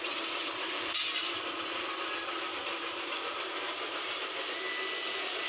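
Machinery running in a puffed-rice factory: a loud, steady mechanical rushing noise that holds level.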